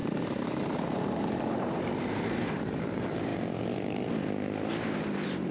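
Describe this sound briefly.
Dirt bike engine revving hard as the bike is ridden, its pitch climbing and dropping again and again with throttle and gear changes, with short bursts of rushing noise.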